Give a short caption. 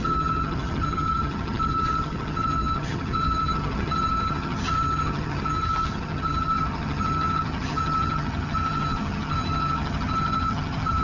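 Flatbed delivery truck backing up.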